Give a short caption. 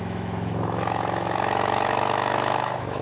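A Harley-Davidson Road Glide Special's Milwaukee-Eight V-twin engine and exhaust running at street cruising speed, heard from the rider's seat.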